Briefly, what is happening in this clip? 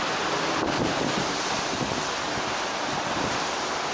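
Aircraft flying low overhead.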